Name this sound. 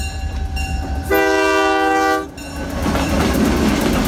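freight train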